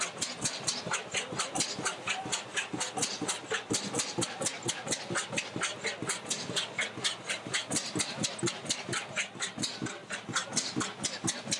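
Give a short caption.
Large vintage horizontal stationary engine running steadily, with big spoked flywheels, making a rapid, even clatter of sharp beats.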